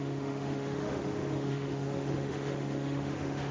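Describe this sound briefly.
Small ferry boat's engine running at a steady cruise, a constant low drone, with water rushing along the hull.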